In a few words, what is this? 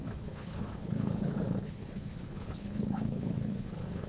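cat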